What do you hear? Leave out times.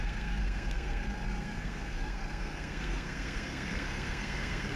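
Go-kart engine running on track, its pitch rising and falling, with a steady low wind rumble on the microphone.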